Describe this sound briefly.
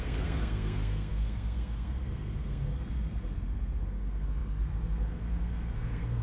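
Street traffic: a motor vehicle's engine running close by.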